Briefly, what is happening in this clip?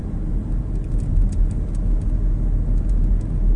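Steady low road and engine rumble inside a moving car's cabin.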